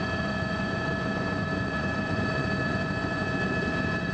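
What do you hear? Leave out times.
Helicopter running steadily.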